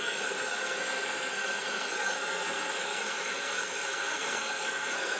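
Bajaj electric mixer grinder running steadily with a constant motor whine, grinding fried onions into a paste.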